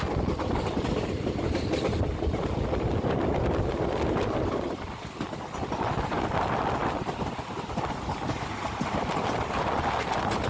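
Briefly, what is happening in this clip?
Passenger train running along the track: a steady rumble of wheels on rail with repeated clatter.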